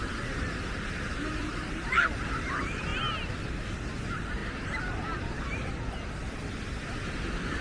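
Baltic Sea surf washing onto the beach as a steady noise, with a few short honking bird calls a couple of seconds in.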